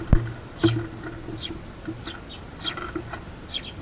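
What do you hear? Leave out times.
House sparrows feeding on sunflower seeds on a wooden platform feeder: many irregular pecking taps and seed-cracking clicks on the boards, with short chirps.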